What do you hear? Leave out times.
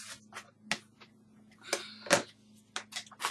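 Hands sliding, pressing and rubbing down pieces of grey chipboard on a cutting mat: scattered soft scrapes, taps and rustles of board on board and mat, over a faint steady low hum.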